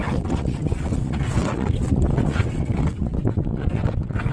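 Wind buffeting the microphone aboard a boat, a loud, uneven gusting noise with the boat's own sound underneath.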